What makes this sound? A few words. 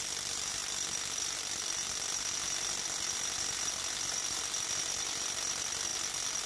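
impact wrench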